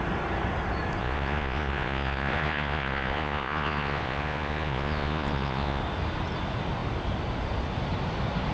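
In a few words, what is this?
airplane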